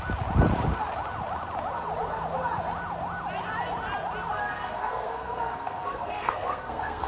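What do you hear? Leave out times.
An emergency vehicle siren sounding a fast, repeating up-and-down yelp.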